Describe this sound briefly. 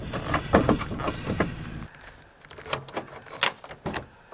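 Ford E-Series camper van driving, heard from the cab: a steady low engine and road rumble with small rattles.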